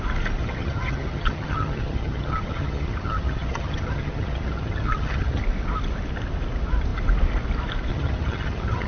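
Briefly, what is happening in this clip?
Muddy creek water lapping and splashing against a plastic kayak hull, with small scattered splashes from the paddle as the kayak moves downstream, over a steady low rumble.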